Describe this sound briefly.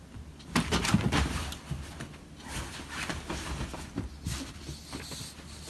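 A cat scrambling around a fabric pop-up play tent on a futon.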